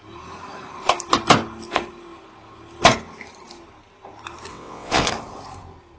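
Plastic LED tea-light candles cracking and snapping one after another as a car tyre rolls over and crushes them: a quick run of four cracks, a single loud one, then two more close together, over the low rumble of the slowly rolling car.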